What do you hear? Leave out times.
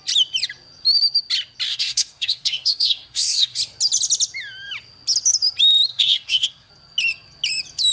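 Oriental magpie-robin singing: a fast, varied run of clear whistles, trills and chirps in short phrases with brief pauses.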